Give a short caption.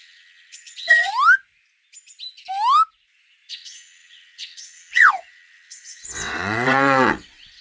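Cows mooing.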